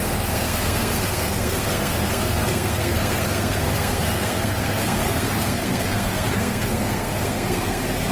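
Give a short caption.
Passenger cruise boat's engine running steadily as it passes, a low hum under a constant hiss of churned water.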